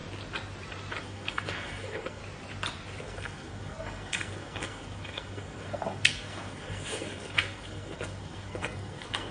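Close-up eating sounds: irregular wet chewing, with sharp mouth clicks and smacks as roast pork, greens and blood sauce are eaten by hand. The loudest click comes about halfway through.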